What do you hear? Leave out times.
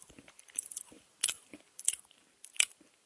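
Black slate pencil pieces being bitten and chewed right at the microphone: irregular sharp crunches and clicks as the brittle slate breaks between the teeth.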